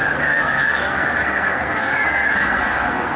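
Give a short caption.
A flock of birds calling continuously in the trees, many short chattering chirps overlapping at once. The calls come from birds agitated by a magpie perched in their tree.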